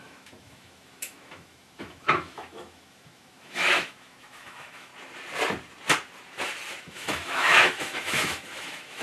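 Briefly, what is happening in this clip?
Tissue or cloth being rubbed round inside the bore of a cast iron lathe tailstock casting: a steady scrubbing.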